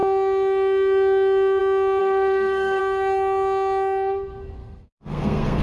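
Train horn held on one steady note for about four and a half seconds, then fading out. After a short break, railway platform noise with voices comes in near the end.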